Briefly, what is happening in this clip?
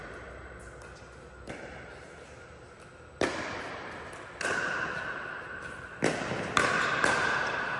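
Scattered sharp pops of a plastic pickleball off paddles and the court, about nine in all at irregular intervals, each ringing out with a long echo in a large indoor hall.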